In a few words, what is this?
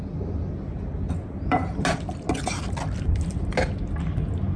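cooking pot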